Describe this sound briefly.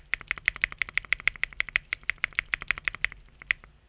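Typing on a plateless Tofu 65 mechanical keyboard with linear Tangerine switches and PBT keycaps.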